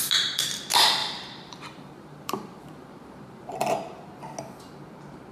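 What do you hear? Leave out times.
Aluminium can of Asahi Super Dry beer being opened: two quick clicks as the ring-pull is lifted.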